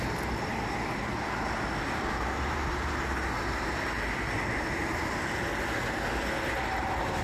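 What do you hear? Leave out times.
Road traffic on a multi-lane road: a steady rush of passing cars and tyres, with a low rumble underneath and faint engine tones rising and falling as vehicles go by.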